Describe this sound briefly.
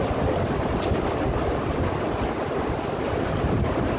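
Steady low rumbling noise, like air moving over the microphone, with a few faint clicks.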